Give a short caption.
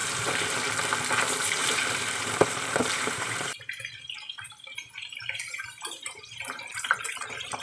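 Chicken pieces deep-frying in hot oil.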